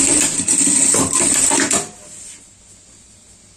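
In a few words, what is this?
sewing machine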